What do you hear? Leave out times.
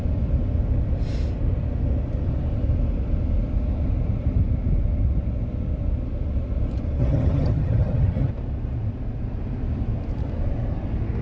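Steady low rumble of a car driving, heard from inside the car.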